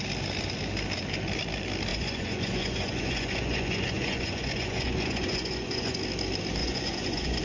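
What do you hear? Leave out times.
Wood lathe running while a hand-held turning tool cuts a spinning block of wood, a steady motor hum under the hiss and scrape of shavings coming off.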